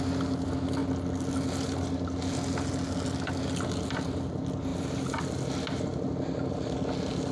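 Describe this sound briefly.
Small boat engine running steadily with a low, even hum, with a few scattered light clicks.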